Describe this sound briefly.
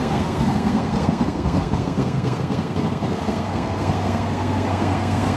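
Cross Country HST passing, its Class 43 power car's MTU V16 diesel giving a steady low drone under power, with the coaches rumbling over the rails.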